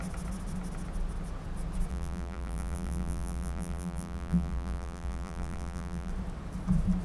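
A pencil scratching on drawing paper in rapid back-and-forth shading strokes. The strokes come in runs with short pauses, over a steady low electrical hum.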